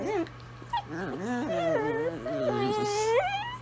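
Two Italian Greyhounds howling together in wavering, whining tones. A short rising call comes at the start, then after a brief pause a longer call of two overlapping voices that bends up and down and ends on a rise.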